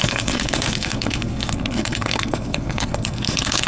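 Clear plastic bags of rhinestones crinkling as they are handled, a run of small crackles that grows busier near the end.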